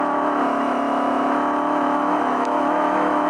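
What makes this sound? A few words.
truck engine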